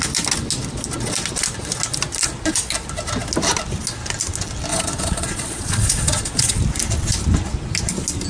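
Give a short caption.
Aluminium foil tape being peeled and handled by hand, crinkling and crackling.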